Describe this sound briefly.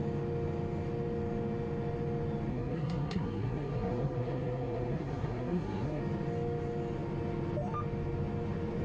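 John Deere 8320R tractor's diesel engine heard from inside the cab, running steadily under load while pulling a disk: an even drone with a constant whine over it and a few faint clicks.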